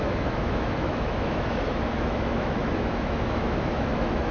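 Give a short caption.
Steady roar of airliner jet engines at an airport, with a faint whine held through it.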